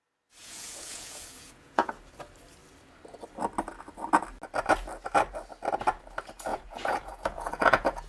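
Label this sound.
scrub brush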